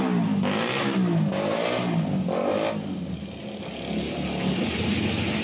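Small motorcycles riding past on a rain-soaked road, their engine notes wavering up and down over tyre hiss on the wet asphalt. They fade about two and a half seconds in, leaving the steady hiss of rain.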